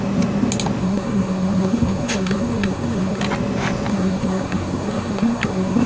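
A few faint, scattered computer keyboard and mouse clicks, irregularly spaced, over a steady low electrical hum.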